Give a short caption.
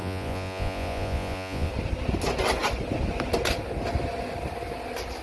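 A steady mechanical hum in the room.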